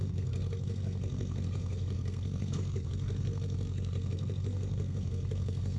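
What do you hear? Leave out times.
Rear-mounted engine of a kit car idling steadily, heard close up at its twin exhaust pipes as a constant low, even hum.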